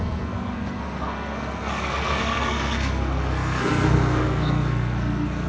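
Isuzu 4BC2 3.3-litre turbocharged four-cylinder diesel engine running steadily.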